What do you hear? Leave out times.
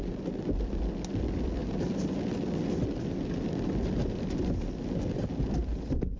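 Steady low rumble of a car driving on a wet road in rain, heard inside the cabin, with scattered sharp ticks of raindrops on the windshield.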